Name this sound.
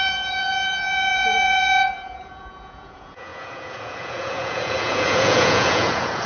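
train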